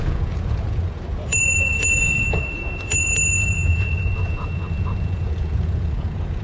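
Bicycle bell struck four times, in two quick pairs, its clear ring carrying on for a couple of seconds, rung at geese crossing the road. Underneath is a steady low rumble of wind on the microphone.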